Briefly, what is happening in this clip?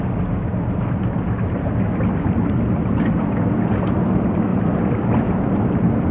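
Steady low rumble of a Tarumizu car ferry's engines as it pulls away from the pier, with light lapping of calm water.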